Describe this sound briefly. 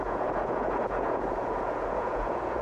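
Freight train rolling past close by.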